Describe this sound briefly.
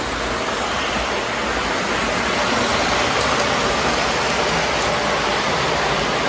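Standard gauge model Daylight passenger train running on three-rail tinplate track.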